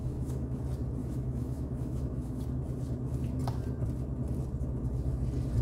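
Silicone spatula stirring and scraping thick potato-and-cabbage dough in a ceramic bowl: soft, repeated squishing and scraping strokes, about three a second, over a steady low hum.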